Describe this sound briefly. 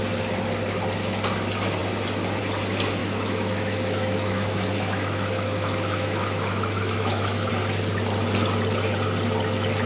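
Water spraying steadily from a row of nozzles down a stainless-steel trough urinal wall and splashing into the gutter drain. The flush is left running nonstop, with a steady low hum underneath.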